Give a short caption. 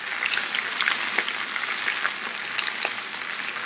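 Potato galettes with onions frying in two cast-iron skillets: a steady sizzle with many small, irregular crackles.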